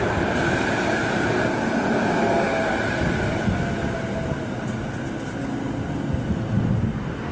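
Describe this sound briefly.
JR East E233 series 5000 electric train running in along a station platform and braking to a stop, its wheels clacking over the rail joints and its motor whine falling in pitch as it slows.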